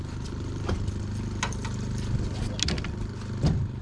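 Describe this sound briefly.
Boat outboard motor running steadily at trolling speed, with a few short sharp knocks and clicks scattered through.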